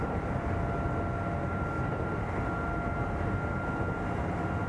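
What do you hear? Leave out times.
Kintetsu 1810 series electric train (motor car Mo 1826) running between stations, heard on board: a steady rumble of wheels on rail with a high whine from the motors and gearing.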